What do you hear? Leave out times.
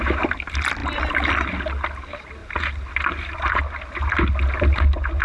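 Seawater splashing and sloshing in irregular strokes as a surfer paddles prone on a surfboard, heard close to the water surface, over a steady low rumble.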